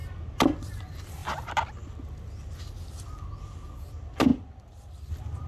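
Axe head struck into the top of a wooden chopping stump, two sharp chops about four seconds apart, with a lighter knock between them.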